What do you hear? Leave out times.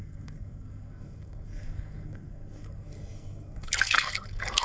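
Water sloshing and trickling around a hand holding a largemouth bass by the lip in the lake while it is revived.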